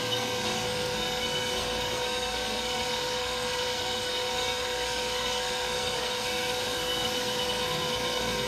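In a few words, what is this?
metal lathe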